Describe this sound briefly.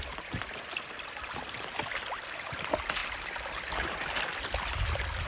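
Footsteps picking over shoreline rocks under a heavy pack, with many small knocks and scrapes.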